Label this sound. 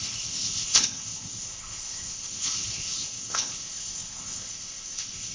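washing machine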